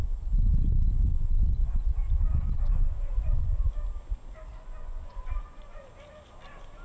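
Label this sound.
wind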